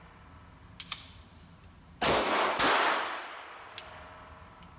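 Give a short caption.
A Mauser HSc pistol in .32 ACP firing single shots at an irregular pace, about a dozen in all. Each sharp report trails off in a reverberant ring, with a few fainter reports in between.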